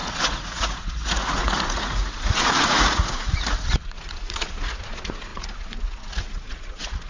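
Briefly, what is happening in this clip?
Dry rustling and swishing of long green fronds being handled and dragged into bundles, with scattered clicks and knocks.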